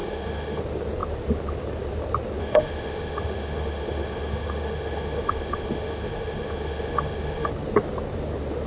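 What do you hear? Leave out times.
Trail-camera audio.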